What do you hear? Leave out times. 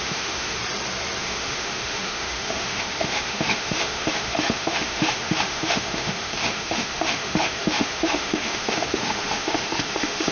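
Marinated pork slices sizzling in a stainless steel frying pan.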